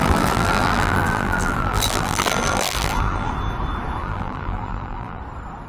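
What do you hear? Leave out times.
Police siren on a slow wail, its pitch rising and falling over a steady rushing noise.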